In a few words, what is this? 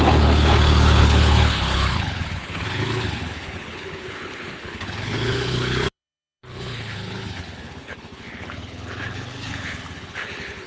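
scooter engine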